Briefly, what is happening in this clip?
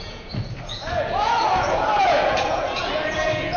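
Basketball game noise in a large echoing gym: a ball bouncing, shoes squeaking and players and spectators calling out.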